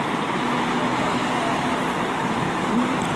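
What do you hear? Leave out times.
Steady traffic noise.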